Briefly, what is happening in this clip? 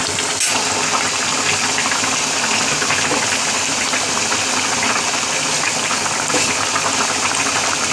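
Breaded cutlets deep-frying in oil in a steel kadai over low heat: a steady sizzle with scattered pops and crackles.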